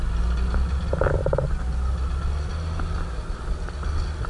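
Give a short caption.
Off-road vehicle engine running at low revs as a UAZ-469 drives along a snowy track.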